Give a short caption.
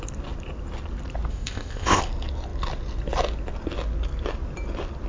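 Close-miked crunching and chewing of crisp raw vegetables: irregular sharp crunches, a few louder bites standing out, over a low steady hum.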